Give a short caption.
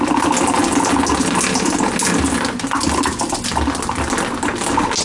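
Water trickling out of a Delta shower valve as its cartridge is worked loose with pliers: the water left in the pipe above the valve is draining out. Small clicks and scrapes are heard throughout, from the pliers on the cartridge's plastic stem.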